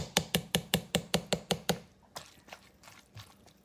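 Plastic serving spoon knocking against a glazed ceramic bowl while tossing dressed pasta salad: rapid, regular taps about six a second that stop about two seconds in, then a few faint knocks.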